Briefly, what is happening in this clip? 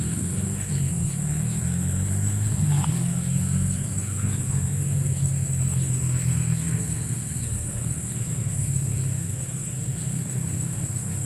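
Steady high-pitched drone of insects, over a low steady hum that shifts slightly in pitch.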